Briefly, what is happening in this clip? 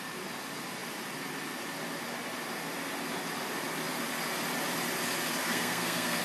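Northern Class 158 diesel multiple unit arriving at the platform.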